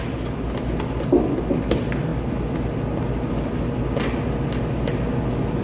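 Light clicks and taps from hands and a small tool working epoxy putty onto a vinyl window frame, over a steady low hum. One sharper tap comes about a second in.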